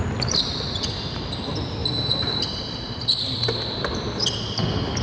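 Basketball game on a hardwood court: a ball bouncing a few times amid players' sneakers squeaking in short high squeals, in a large hall.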